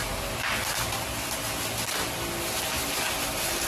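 Plastic wrapping and tape being handled and pulled off a packed item by hand, giving a handful of irregular sharp clicks and crinkles.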